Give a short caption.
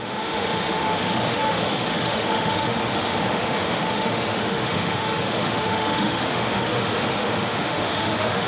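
Steady drone of a boat's engines with rushing water, holding two faint steady hums.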